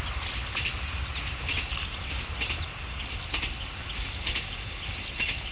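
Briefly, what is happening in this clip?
Distant JR KiHa 40-series diesel railcar approaching along the line, heard as a steady low rumble.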